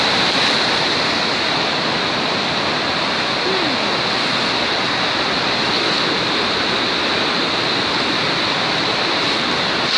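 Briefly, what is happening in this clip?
River rapids: white water rushing over rocks in a dense, steady rush that holds its level throughout.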